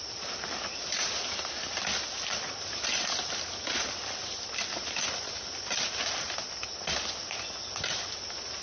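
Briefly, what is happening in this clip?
Irregular clicks and knocks.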